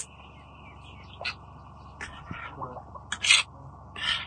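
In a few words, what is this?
cooking utensil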